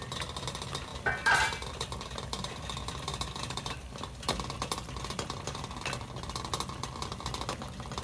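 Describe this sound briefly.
A knife saws through a crusty baguette on a bamboo cutting board, with crackling crust and sharp knocks of the blade and bread on the board.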